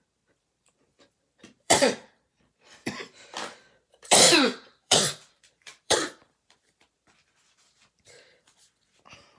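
A hoarse woman's coughing fit: about six coughs between one and a half and six seconds in, the longest and strongest about four seconds in, then a couple of faint coughs or throat-clearings near the end.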